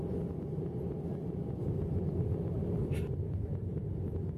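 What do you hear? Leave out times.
Steady cabin drone of an Airbus A319 descending on approach, engine and airflow noise heard from a window seat by the wing.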